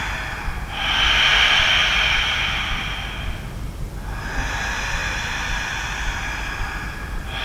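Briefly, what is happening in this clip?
Ujjayi yoga breathing: slow, deep inhales and exhales drawn through a narrowed throat.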